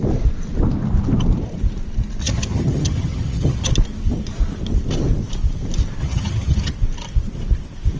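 Mountain bike ridden over a bumpy dirt trail: irregular thuds from the tyres and suspension hitting roots and dips, with sharp rattles and clicks from the frame and chain, over a steady low rumble.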